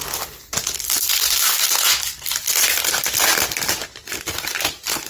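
Foil wrapper of a 2022 Topps Pro Debut baseball card pack crinkling as it is worked open by hand. The dense crackle starts about a second in, is loudest just past the middle, and thins to scattered crackles near the end.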